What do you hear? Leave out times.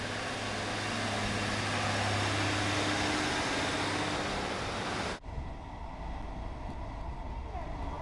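Class 153 single-car diesel railcar drawing in along the platform, its underfloor diesel engine and wheels growing steadily louder as it comes alongside.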